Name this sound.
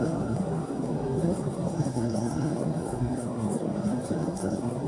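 insects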